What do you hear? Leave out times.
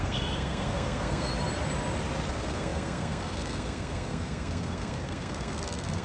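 Steady city road-traffic rumble.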